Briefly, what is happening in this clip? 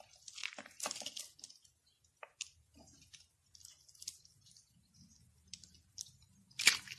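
Thin, brittle soap shavings crushed and crumbled between the fingers: irregular, crisp crunching and crackling.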